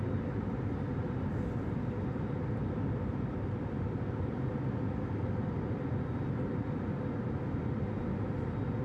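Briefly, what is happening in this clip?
Steady cabin noise of an airliner in flight: its turbofan jet engines and the rushing airflow, heard from inside the passenger cabin during the climb after takeoff, with a faint steady hum under the noise.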